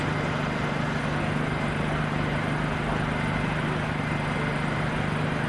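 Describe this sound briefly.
Steady low drone of idling diesel engines from parked fire engines, with an even background hiss and no changes.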